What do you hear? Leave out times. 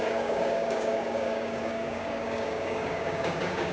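Corn filled snack production line machinery running: a loud, steady mechanical hum with several held tones and a few faint clicks.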